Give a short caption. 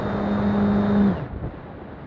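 Onboard sound of a radio-controlled model plane's motor and propeller running steadily as a hum with a thin high whine over air rush.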